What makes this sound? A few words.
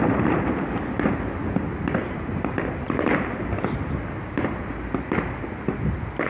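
fireworks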